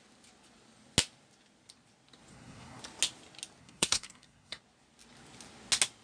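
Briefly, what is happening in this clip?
Plastic laptop screen bezel clicking and snapping at irregular moments as its edge clips are pressed and worked around the display panel, about a dozen sharp clicks, some in quick pairs.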